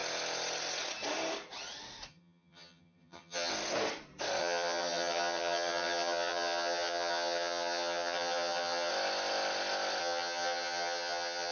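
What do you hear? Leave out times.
Mollar CIDR12150U 12-volt brushed cordless impact driver backing out 8 cm screws, running in five bursts separated by short pauses.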